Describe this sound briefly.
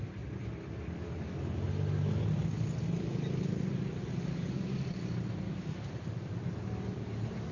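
Street traffic.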